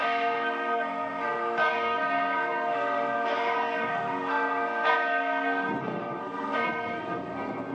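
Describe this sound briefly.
Four church bells ringing together in a continuous peal, their strikes overlapping and each tone ringing on long after it is struck.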